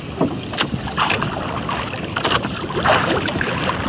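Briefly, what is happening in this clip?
Wind and water noise aboard a small wooden outrigger fishing boat, with scattered sharp knocks and clunks of gear being handled against the hull; no engine is running.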